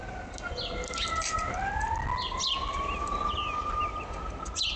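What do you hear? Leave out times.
Distant emergency-vehicle siren wailing.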